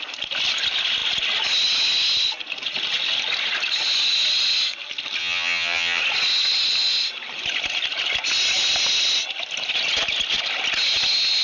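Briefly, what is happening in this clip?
Scuba diver breathing through a regulator underwater.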